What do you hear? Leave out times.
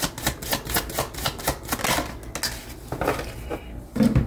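Tarot deck being shuffled and handled by hand.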